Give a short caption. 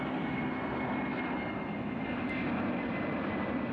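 Airbus A330 twin-engine jetliner at takeoff thrust, lifting off and climbing out overhead.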